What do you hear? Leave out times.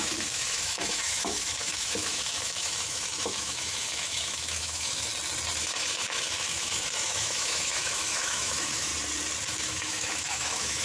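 Banana-leaf-wrapped hilsa parcels sizzling steadily in a little mustard oil in a kadai.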